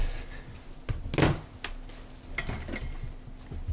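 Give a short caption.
Hard objects clattering while someone rummages for a USB lead and a power bank.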